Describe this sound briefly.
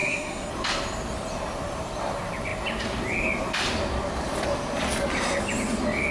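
Birds chirping in short scattered calls.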